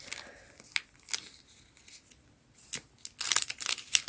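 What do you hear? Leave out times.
Paper and clear tape crinkling and tearing as hands peel the film off a small handmade laminated paper patch. It starts with quiet handling.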